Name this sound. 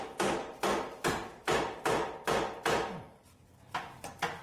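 hacksaw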